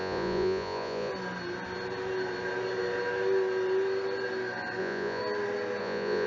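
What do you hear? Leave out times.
Philco Up Right 2000 W upright vacuum cleaner switched on.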